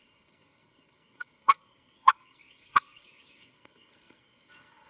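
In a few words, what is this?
turkey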